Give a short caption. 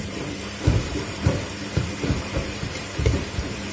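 Front-loading washing machine in its wash phase, tumbling a load of shoes in water.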